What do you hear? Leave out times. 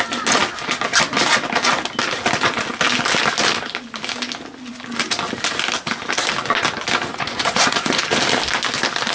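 Plastic wrapping and bubble wrap crinkling as they are cut and pulled open, on and off with a few short pauses.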